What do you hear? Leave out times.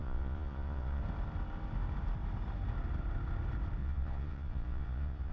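Yamaha XT250's single-cylinder four-stroke engine running under way.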